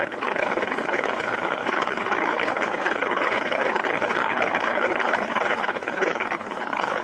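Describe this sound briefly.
Yamaha Fazer YS250's single-cylinder engine running as the motorcycle rides along, its note shifting up and down with throttle, under a steady rush of wind noise on the microphone.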